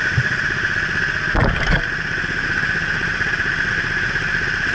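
Kart engines running steadily close to an onboard camera, with one short rev whose pitch falls away about a second in.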